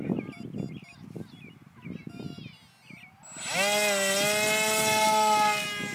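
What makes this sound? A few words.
RC airplane motor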